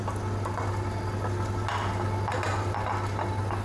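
Electric stand mixer running with a steady motor hum, its beater turning through thick batter in a steel bowl with irregular clicks and knocks, thickest about two to three seconds in.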